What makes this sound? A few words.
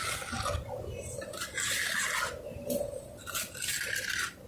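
concrete float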